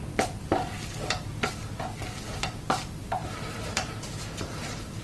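A spoon tapping and scraping against a non-stick frying pan while scooping mashed potato: faint, irregular clicks, about two a second, thinning out near the end.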